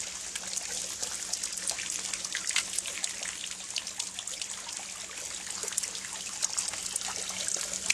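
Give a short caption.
Spring water steadily trickling and splashing from a fountain into a stone pool: an even hiss full of tiny drips.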